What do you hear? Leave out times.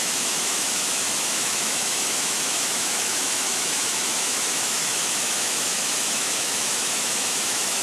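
Steady rushing hiss of a thin waterfall falling down a rock face, constant and unbroken.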